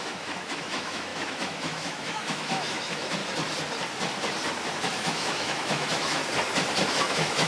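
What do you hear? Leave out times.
Victorian Railways D3 class 4-6-0 steam locomotive D3 639 hauling a train.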